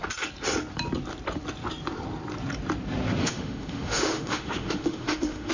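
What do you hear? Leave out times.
Close-miked eating of noodles: a quick, continuous run of wet slurps, sucks and chewing clicks, with a few louder slurps along the way.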